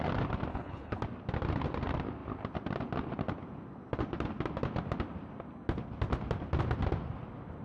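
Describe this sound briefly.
Aerial fireworks barrage: one short burst.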